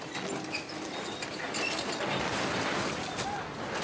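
Steady mechanical noise of a stone saw cutting a marble block, building up and loudest a little past halfway.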